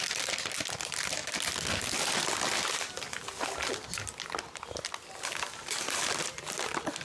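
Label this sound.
packaging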